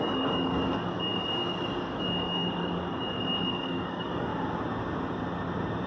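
São Paulo Metrô train moving along a station platform, with steady running noise. A single steady high-pitched tone sounds for about four seconds, starting just after the beginning.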